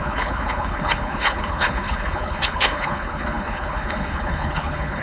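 A fork clicking and scraping against a plate of takeout food about six times in the first three seconds as rice is scooped up, over a steady low hum inside a car.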